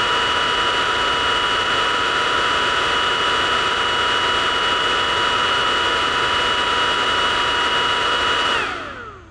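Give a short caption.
Cooling fan of an xTool D1 Pro 20W laser engraver running steadily during engraving, a rushing hum with a steady whine.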